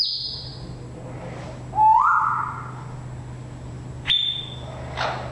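Timneh African grey parrot whistling three separate clear notes: a high held whistle, then a lower one that rises and is the loudest, then another high held whistle.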